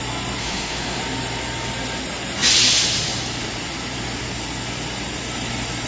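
A short, loud burst of compressed-air hiss, about half a second long, about two seconds in, over a steady background hum and hiss.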